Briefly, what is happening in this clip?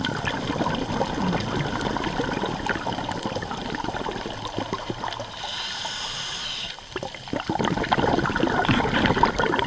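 Scuba diver breathing through a regulator underwater.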